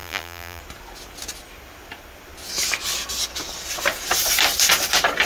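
A large fold-out paper instruction manual is handled and turned to its next page. A few soft ticks come first, then crinkling and rustling paper from about halfway in, loudest near the end.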